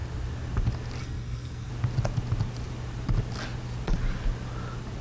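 Computer keyboard keystrokes, a handful of separate clicks spread over several seconds as a URL is typed, over a faint steady low hum.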